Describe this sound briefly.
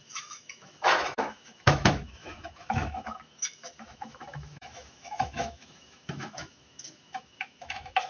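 3D-printed PLA shelf parts and small metal screws and hooks being handled and set down on a table: a string of irregular clicks and knocks.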